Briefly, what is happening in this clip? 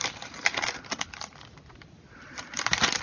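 Thin plastic gift bag crinkling and crackling as hands open it and rummage through its contents.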